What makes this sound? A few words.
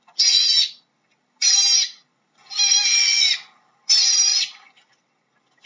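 otter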